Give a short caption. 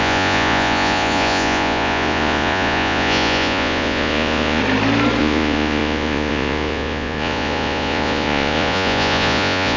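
TYM T25 compact tractor's diesel engine running steadily while the tractor drives and works with its front-end loader.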